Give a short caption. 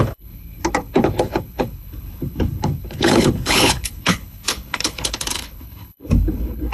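Repeated knocks, taps and clatter of wood and hand tools as a pine counter-top is worked on, in several short clips that cut off abruptly.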